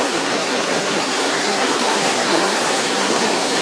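Whitewater rapids rushing: a steady, unbroken wash of fast water.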